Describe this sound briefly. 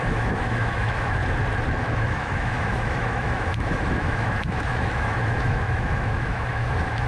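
Steady rush of wind and road noise from a racing bicycle moving at speed, picked up by a camera mounted on the bike, with a constant low drone underneath.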